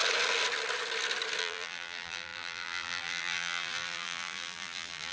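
Battery-powered toy train's electric motor and plastic gears whirring and rattling as it runs along plastic track. A steady tone over the whir is loud for about two seconds, then the sound drops and goes on more quietly as the train moves away.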